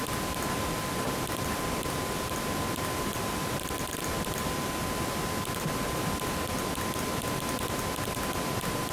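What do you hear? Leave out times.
Irregular clicking of a computer mouse, the clicks bunching into quick runs a few times, over a steady hiss and a faint steady high tone.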